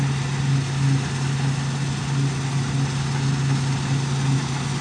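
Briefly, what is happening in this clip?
A steady motor hum: one constant low tone with an even hiss over it, unchanging in pitch or level.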